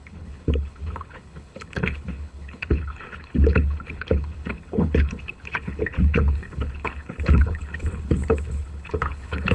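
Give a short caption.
Ocean chop slapping and sloshing against a plastic Hobie kayak hull, heard close through the bow-mounted camera as irregular knocks over a steady low rumble.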